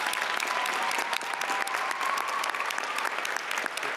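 Applause: many people clapping steadily, with no break.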